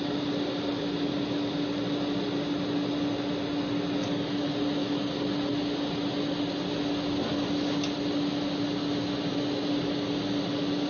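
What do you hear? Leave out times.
TIG welding arc burning steadily along an exhaust seam, joining a canister inlet to a megaphone cone: an unbroken hiss with a steady buzzing hum.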